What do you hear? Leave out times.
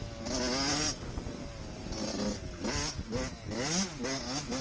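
Dirt bike engine being ridden on a trail, revving up and falling back over and over as the throttle is worked.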